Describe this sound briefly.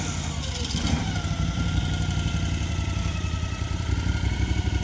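Gas engine of a Norwood portable bandsaw mill running hard while the band blade saws through a log.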